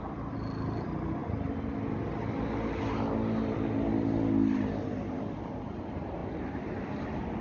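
Riding on a motorcycle: steady wind rumble on the microphone over the engine, with an engine hum that swells and fades in the middle. The audio drops out for a moment near the end.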